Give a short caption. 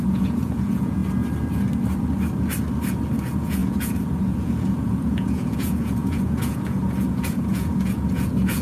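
Paintbrush bristles stroking and dabbing on paper in short strokes: a soft scratchy brushing with many small irregular ticks, over a steady low hum.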